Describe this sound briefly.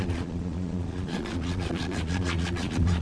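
Sandpaper rubbed by hand back and forth over a wooden knife handle in quick, even rasping strokes, smoothing the wood.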